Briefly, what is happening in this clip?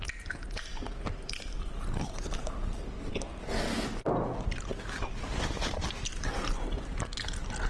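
Close-miked biting and chewing of a sesame-coated pastry.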